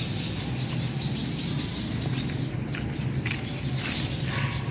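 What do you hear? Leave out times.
Birds chirping in short scattered calls over a steady low rumble.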